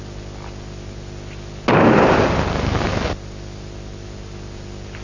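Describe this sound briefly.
Two sudden, sharp, noisy sounds from a karateka's kata movements.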